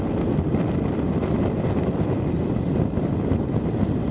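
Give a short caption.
A car driving along a paved road, heard from a camera mounted on its outside: a steady rush of wind on the microphone mixed with road noise.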